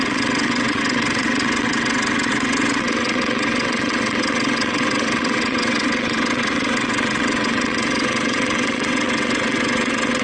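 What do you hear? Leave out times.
Steady, unchanging machine-like running noise: a constant hum with hiss.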